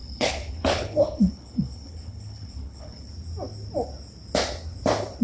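Insects trilling steadily at a high pitch. Two pairs of sharp knocks stand out, one near the start and one near the end, along with a few short, low, falling chirps.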